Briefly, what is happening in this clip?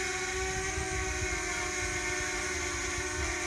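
DJI Mini quadcopter hovering, heard from behind. Its propellers make a steady, screechy whine of several held tones, which sounds as if the propellers interfere and give a secondary frequency.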